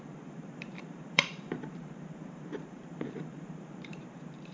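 Small clicks and taps of a hex screwdriver and carbon-fibre frame parts as arm screws are tightened into a drone frame's metal clamp plate, with one sharper click about one and a half seconds in.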